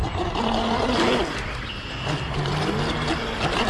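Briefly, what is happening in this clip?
Radio-controlled boat's motor running across the water, its whine stepping up and down in pitch with the throttle as it pulls up to and tows a floating RC monster truck.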